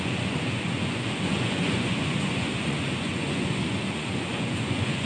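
Strong wind blowing through trees and bushes: a steady rushing with a rumbling low end.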